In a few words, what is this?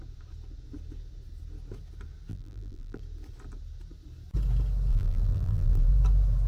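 rumble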